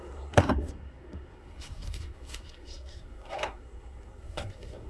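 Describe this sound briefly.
Programme selector knob of a Whirlpool FL 5065 front-loading washing machine being turned with a quick run of clicks.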